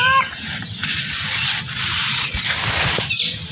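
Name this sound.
kitten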